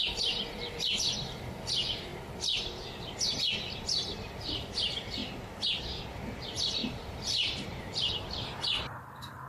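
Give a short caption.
A bird chirping over and over.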